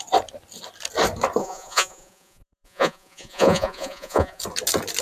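Old soil being scraped and crumbled from a trident maple's root ball as the roots are teased out: irregular crunching and scraping with short clicks, pausing briefly about halfway through.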